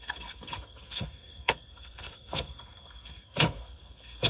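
Light, irregular metallic clicks and taps, four of them louder, as a fan clutch and fan are turned by hand to thread them onto the water pump pulley hub.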